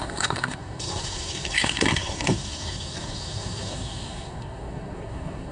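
Plastic tackle box: lures rattling and clicking as one is picked out, then three sharp plastic clicks about one and a half seconds in as the lid is shut and latched. A steady high hiss runs under the middle part.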